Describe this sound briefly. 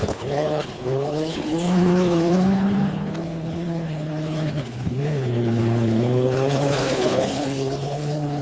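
Rally car's turbocharged Mitsubishi 4G63 four-cylinder engine driven hard on gravel: the engine note climbs again and again and drops back at each gear change or lift.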